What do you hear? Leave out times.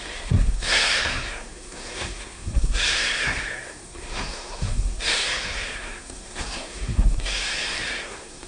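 A man breathing hard.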